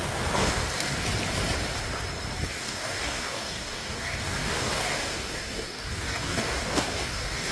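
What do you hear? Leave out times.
Small waves breaking and washing up a sandy beach.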